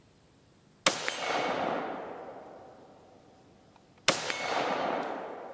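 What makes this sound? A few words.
rifle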